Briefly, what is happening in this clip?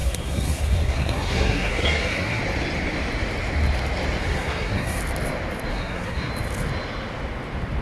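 Push-pull passenger train with a Traxx electric locomotive, led by its driving trailer, rolling along the station track with a low rumble of wheels on rails.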